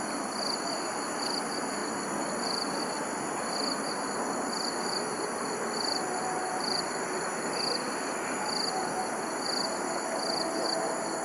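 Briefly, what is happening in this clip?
Crickets and other night insects chirping without a break, a fast pulsing high chirp over steady high trills, with a steady rushing hiss beneath.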